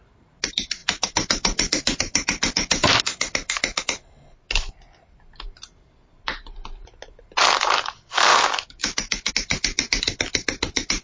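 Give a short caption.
Small plastic model-kit parts handled and worked close up.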